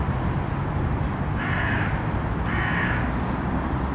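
A bird giving two harsh calls, each about half a second long and about a second apart, over a steady low background noise.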